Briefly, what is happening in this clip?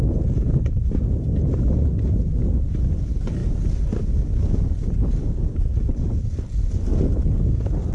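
Wind buffeting a GoPro camera's microphone: a loud, steady low rumble, with faint scattered ticks from skis and poles moving slowly over snow.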